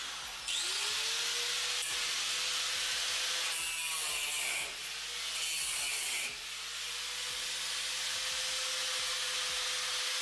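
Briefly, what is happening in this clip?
Corded power saw cutting through the tack welds that hold a steel support brace under a stainless steel table. The motor whine rises as it starts, and the cutting runs in long loud passes with a few short pauses, the pitch sagging and recovering around each.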